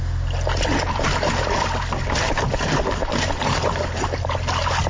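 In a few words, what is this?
dog drinking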